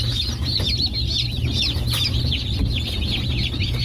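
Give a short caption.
Many young chicks peeping all at once, a constant overlapping stream of short high cheeps, over a steady low hum.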